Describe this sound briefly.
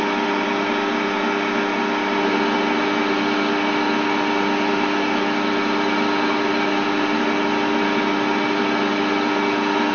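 Optimum D180x300 mini lathe running at a steady speed, its drive giving a constant multi-tone whine, while a carbide-insert tool takes a turning cut on a tapered metal workpiece.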